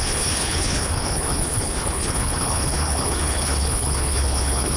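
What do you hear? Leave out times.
Steady high-pitched chorus of insects at dusk.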